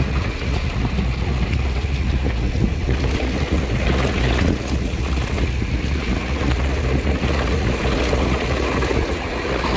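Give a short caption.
Wind rushing over the microphone while a 2021 Giant Trance X 29 mountain bike rolls fast down a dirt trail, its tyres and trail noise mixed into a steady rumble.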